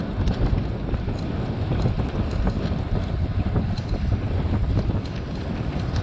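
Wind buffeting the microphone of a camera on a moving tandem bicycle, a gusty low rumble with scattered faint clicks from the ride.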